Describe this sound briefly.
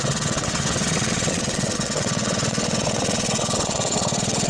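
Small air-cooled single-cylinder engine, a scrap engine running again after sitting for about a decade, running steadily with a rapid, even putter.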